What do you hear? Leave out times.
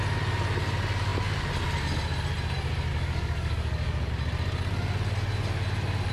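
Harbor Freight Predator 670 V-twin engine running steadily with an even low pulse, driving the go-kart along.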